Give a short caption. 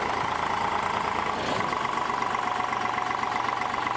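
Eicher 485 tractor's diesel engine running at low speed as it is driven close past, a steady, even drone.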